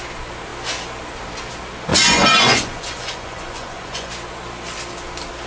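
A short hiss of compressed air about one and a half seconds in, lasting about half a second, as the air line is hooked up and the PEX-crimped air hose is pressurized to about 90 to 100 psi.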